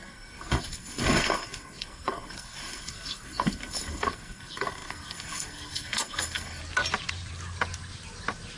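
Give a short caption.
Scattered clicks and knocks of a motor scooter being handled and mounted.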